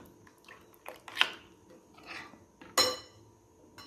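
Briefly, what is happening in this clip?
Metal spoon stirring a thick, wet yogurt marinade in a glass bowl.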